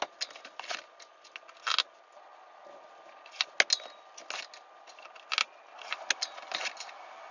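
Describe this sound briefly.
Assembly clatter from a steel-frame dresser: sharp clicks, knocks and rattles of metal frame parts, boards and screws being handled.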